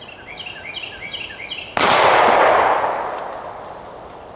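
A 20-gauge semi-automatic shotgun fires once about two seconds in, the report echoing and fading away over the next two seconds. Before the shot, a bird chirps a quick run of short rising notes.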